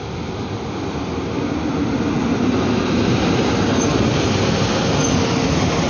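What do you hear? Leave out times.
VL82M two-section electric locomotive running light at low speed. It grows steadily louder as it approaches and passes close by, with thin high wheel squeals.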